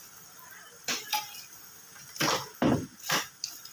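Sharp clicks and knocks of small metal parts and tools being handled while rewiring a juicer's switch, about half a dozen in all, starting about a second in and loudest past the middle.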